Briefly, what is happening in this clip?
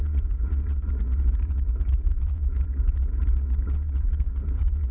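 Steady low rumble of wind buffeting and ride vibration on an action camera's microphone as a mountain bike rolls along a dirt and gravel path.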